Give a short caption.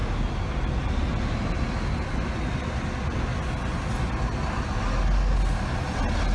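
Outdoor road traffic with large coaches and buses running past.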